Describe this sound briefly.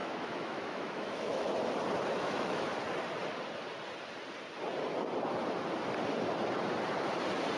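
Sea surf breaking on a sandy beach, waves crashing and washing up the sand in swells.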